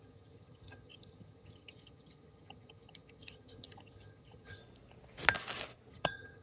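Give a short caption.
Cat eating from a ceramic bowl: faint, scattered clicks of chewing and licking.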